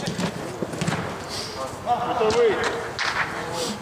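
A football being kicked and dribbled on artificial turf, with several short sharp thuds of ball touches and running feet, and a brief shout from a player a little past halfway.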